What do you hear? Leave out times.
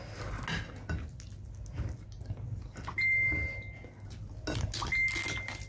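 Eating sounds: butter shrimp and rice being chewed, with scattered clicks and taps of dishes and glass bowls as food is picked up by hand.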